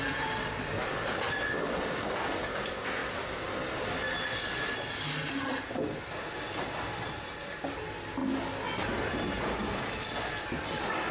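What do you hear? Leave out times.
Band saw running and cutting through whole frozen tuna, a steady machine noise with a hissing rasp from the blade in the frozen fish, amid other factory machinery.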